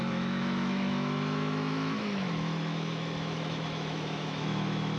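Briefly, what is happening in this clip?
Kawasaki Versys 650 parallel-twin engine under way, its pitch rising and falling again and again as the throttle opens and closes.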